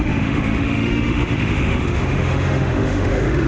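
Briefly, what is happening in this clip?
Husqvarna FC250 motocross bike's 250 cc four-stroke single-cylinder engine under hard riding, its pitch climbing on the throttle and dropping back again and again as the rider accelerates and shifts through the gears.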